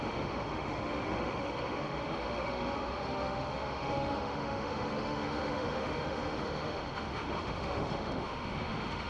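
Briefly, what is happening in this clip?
80cc two-stroke motorized-bicycle kit engine running while the bike is ridden, its pitch rising and falling as the throttle is opened and eased off.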